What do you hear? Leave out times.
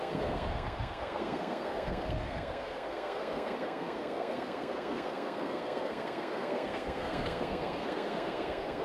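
Steady rush of a river's current running over stones.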